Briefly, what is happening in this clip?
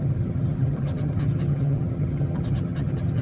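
Scratch-off lottery ticket being scratched with a small tool: about three short bursts of quick, dry scraping strokes as the latex comes off the number spots. A steady low hum runs underneath.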